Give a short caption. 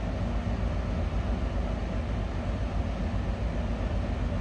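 Steady low rumble of a ship's engines and machinery heard from inside the vessel, with a faint steady hum over it.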